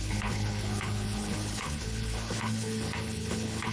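Chef's knife slicing through fresh ginger and striking a wooden cutting board: about six sharp knocks, spaced unevenly about half a second to a second apart.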